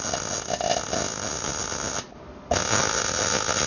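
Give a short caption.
MIG welder arc running solid (hard) wire on the root pass of a 5-inch pipe.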